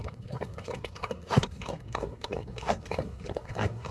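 Dogs drinking and eating from bowls: irregular wet lapping and chewing clicks.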